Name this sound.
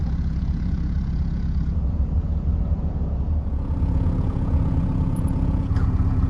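boat engine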